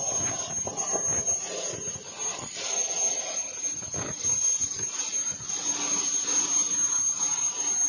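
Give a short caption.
CNC plasma cutting machine cutting steel plate: a loud steady hiss with a high-pitched whine.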